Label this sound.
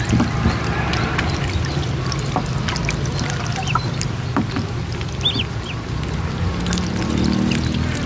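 duckling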